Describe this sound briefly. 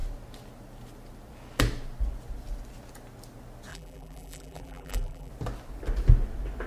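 Cardboard trading-card boxes being handled and set down on a table: a scattered run of knocks and thumps.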